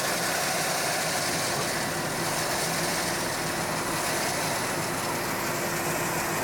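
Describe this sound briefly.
Steady car engine hum and road noise heard from inside a car creeping forward in traffic.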